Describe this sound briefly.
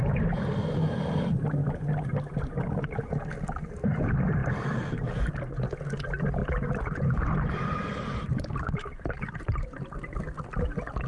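Scuba diver's regulator breathing heard underwater.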